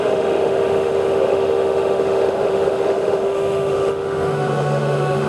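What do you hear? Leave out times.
Grizzly G8689Z CNC mini mill cutting aluminium plate with an end mill: a steady machine whine of spindle and cutting.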